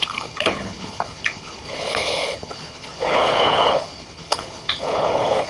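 A person blowing on a forkful of hot lomi noodles to cool them: three soft puffs of breath, each under a second long, starting about one and a half seconds in. Before the first puff there are a few light clicks of a metal fork against the plate.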